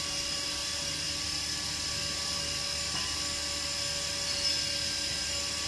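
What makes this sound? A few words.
machinery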